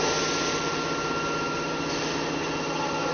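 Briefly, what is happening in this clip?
Automatic aerosol can filling line running.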